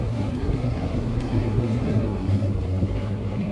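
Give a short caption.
Historic electric tram running on its rails, with a steady rumble of wheels and running gear.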